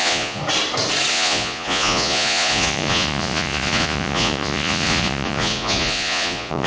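Fairbanks Morse Model N 15 hp single-cylinder stationary engine running steadily, its flywheel spinning. A heavier rumble from about three to six seconds in comes as an overhead garage door is rolled up.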